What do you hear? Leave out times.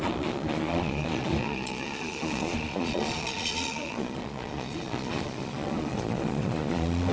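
Ride noise inside a moving commuter train.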